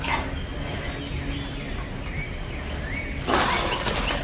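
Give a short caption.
Stiff bristle brush dabbing and scrubbing acrylic paint onto a painting board, a quick run of short scratchy strokes.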